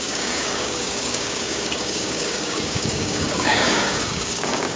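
Bait tank's recirculating pump spraying a steady stream of water into the tank of live shad, with a brief louder swell of noise about three and a half seconds in.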